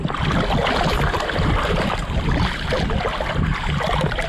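Shallow seawater sloshing and splashing close by, a steady crackling wash of water as someone wades over a coral reef flat.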